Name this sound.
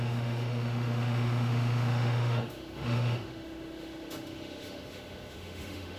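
tire changer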